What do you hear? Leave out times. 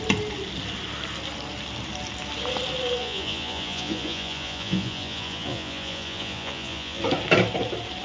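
Dried fish frying in oil with sliced onions and curry leaves, making a steady sizzle. A spatula stirs and scrapes against the pan.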